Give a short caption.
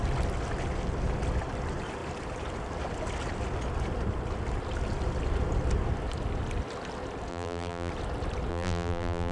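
Gusting wind buffeting the microphone, easing abruptly a few times, over the faint steady hum of the Hankyu Ferry New Nagato's engines as the car ferry leaves port.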